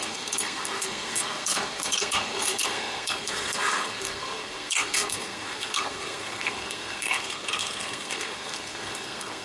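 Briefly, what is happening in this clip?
Light, irregular clicks and ticks of a screwdriver turning the corner screws of an electric motor's terminal box cover, with a few sharper clicks as the lid is seated and the screws are tightened.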